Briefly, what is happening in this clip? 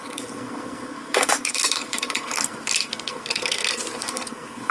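Irregular clicks, knocks and light clinks from a thermal receipt printer being taken apart by hand: plastic case parts and the metal print mechanism being handled, and wire connectors being worked loose from the circuit board. A faint steady hum runs underneath.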